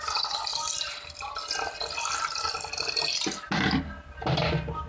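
Water poured from a jug into an aluminium pressure cooker of raw rice, a steady splashing trickle for about three and a half seconds, then two knocks near the end.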